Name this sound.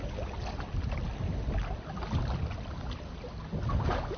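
wind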